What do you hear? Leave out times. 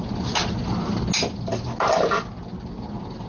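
Scattered clicks and light knocks of a screwdriver and plastic parts as wires are disconnected from an air compressor's pressure-switch box.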